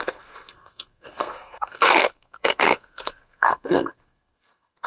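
Bubble wrap crinkling and rustling as hands pull it apart, in a string of irregular crackly bursts, loudest about two and three seconds in.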